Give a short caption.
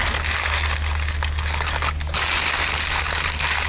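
Aluminium kitchen foil crinkling as it is folded and crimped shut by hand into a parcel.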